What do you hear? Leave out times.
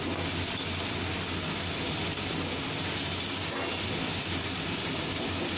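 Shredded cabbage, carrot and green beans sizzling as they stir-fry in mustard oil in a metal kadai.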